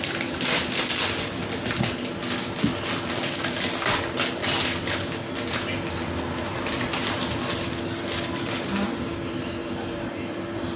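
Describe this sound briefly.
Glass pot lid set down on a cooking pot with a clink.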